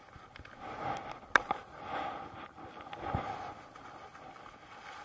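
Rustling of a nylon shell jacket sleeve close to the microphone and scraping in snow as a gloved hand works at a ski boot, with irregular swishes and a sharp click a little under one and a half seconds in.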